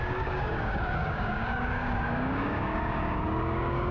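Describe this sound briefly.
Drift cars sliding, tyres screeching and engines revving up and down hard.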